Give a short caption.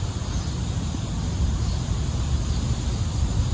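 Outdoor ambience: insects, crickets or similar, chirping steadily.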